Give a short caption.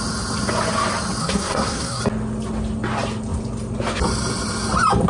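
Kitchen tap running water into a plastic bowl.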